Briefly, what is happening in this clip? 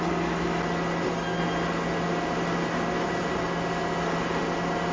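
Small automatic soymilk-making plant running: a steady low machine hum of its motors and pumps, with a faint steady high tone over it.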